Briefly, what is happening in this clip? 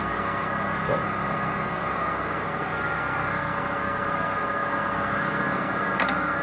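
A machine running steadily with a hum of several steady tones and a slow, regular pulse in its low end, with a few light clicks over it.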